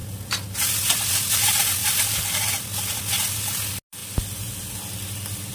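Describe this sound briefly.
Cauliflower, potato and capsicum sizzling in hot oil and onion-tomato masala in a frying pan as they are stirred.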